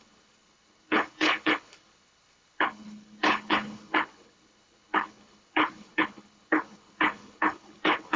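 Chalk writing on a chalkboard: about fifteen short, sharp chalk strokes and taps at an uneven pace, with silence between them.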